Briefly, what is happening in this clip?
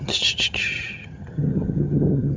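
Hands handling a small cardboard product box.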